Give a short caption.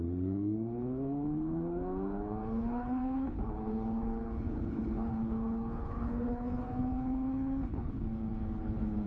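Kawasaki ZX-6R's inline-four engine accelerating.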